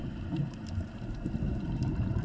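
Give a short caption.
A motorboat running over open water.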